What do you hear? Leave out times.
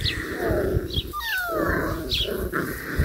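Young miniature schnauzer puppies play-fighting, making small squeals and growls.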